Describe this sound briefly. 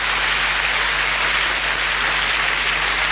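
Large theatre audience applauding, a dense, even clapping that holds steady without a break.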